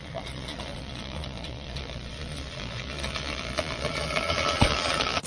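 Fiskars StaySharp Max reel mower's spinning blades whirring and clattering through grass. It grows louder as it comes close, with one sharp knock, and breaks off suddenly near the end.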